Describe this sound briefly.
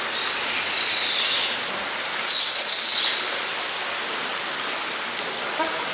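Scarlet ibis chicks begging at the nest.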